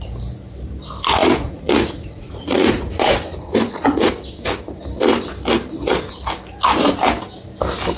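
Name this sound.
chewing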